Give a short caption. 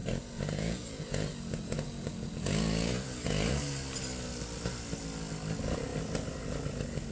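Trials motorcycle engines idling.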